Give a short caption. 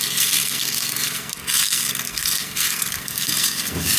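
Greater one-horned rhinoceros grazing: a few bursts of crunching as it tears and chews grass, over a faint low steady hum.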